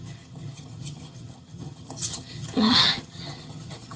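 Fingertip rubbing graphite pencil shading on drawing paper to blend it, in faint repeated strokes, over a low pulsing hum. About three seconds in there is one short, louder noisy sound.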